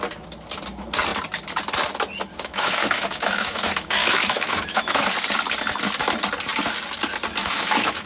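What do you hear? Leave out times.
Twin-shaft shredder's rotating steel cutter discs chewing through a plastic printer: a dense, continuous run of cracking, snapping plastic and clinking fragments, with a few brief lulls.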